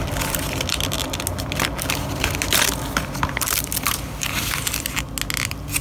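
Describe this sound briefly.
Thin plastic film seal being peeled off a plastic takeaway tub, crinkling and tearing in short crackly bursts; the seal is stuck on very firmly.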